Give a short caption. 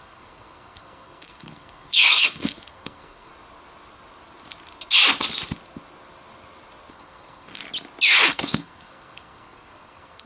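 Plastic squeeze bottle of liquid glue being handled.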